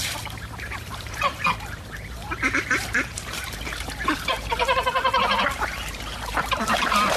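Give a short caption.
A mixed flock of domestic ducks and geese quacking and honking on and off.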